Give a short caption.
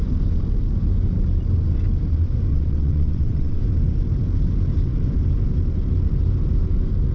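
Steady low rumble of a moving car, engine and road noise heard from inside its cabin.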